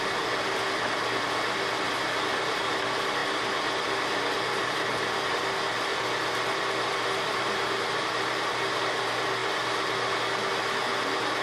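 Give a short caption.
Metal lathe running with a BMW motorcycle connecting rod spinning off-centre in its chuck.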